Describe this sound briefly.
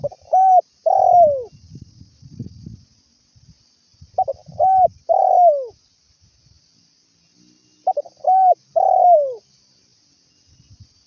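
Spotted dove cooing.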